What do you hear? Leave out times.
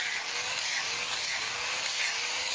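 Handheld electric angle grinder running and cutting into a log, trimming the scarf to fit. Its motor whine wavers up and down in pitch as the disc bites into the wood and eases off.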